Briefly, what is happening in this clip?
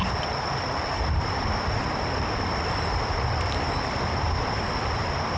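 A steady, high-pitched insect drone over a continuous hiss.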